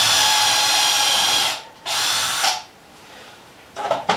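Cordless drill driving a countersinking bit with a pilot drill bit into a wooden board, boring and countersinking a screw hole: one long run of under two seconds, a pause, then a second short burst.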